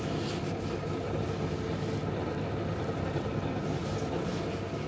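WMF 5000 S bean-to-cup coffee machine running through a brew cycle as it makes a cup of coffee, a loud, steady mechanical drone.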